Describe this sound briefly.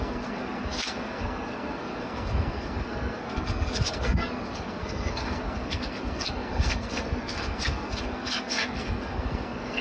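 Hands handling paper and notebooks on a desk: paper rustling and sliding.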